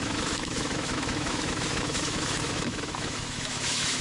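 KTM 150 XC-W two-stroke dirt bike engine running steadily at low revs, with one short knock a little under three seconds in.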